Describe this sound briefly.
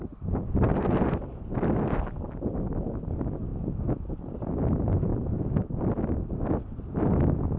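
Wind buffeting the microphone.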